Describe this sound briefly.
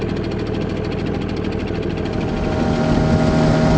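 Motorboat engine running steadily while the boat moves along the river.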